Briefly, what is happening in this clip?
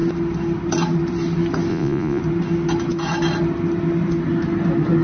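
Whole dry spices (dried chillies, bay leaves, star anise) frying in hot oil in a stainless steel wok, with scattered clicks and scrapes of a spatula stirring them against the metal over a steady kitchen hum.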